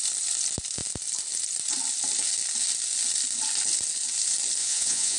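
Chopped onion sizzling steadily as it fries in hot fat in a nonstick kadai while being stirred, with a few sharp taps against the pan about a second in and again near four seconds.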